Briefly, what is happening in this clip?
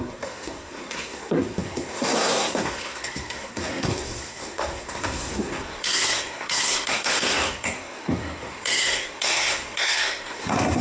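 Hammer blows and metal-on-metal clanks from tearing out kitchen cabinets and flooring.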